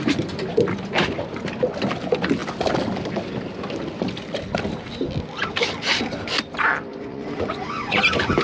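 Scattered knocks and clatter of gear being handled on a fiberglass boat as a landing net is fetched and readied over the side.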